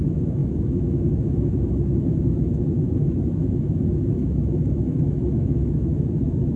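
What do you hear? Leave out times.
Steady low rumble of a jet airliner's engines and rushing air heard inside the passenger cabin while climbing after takeoff.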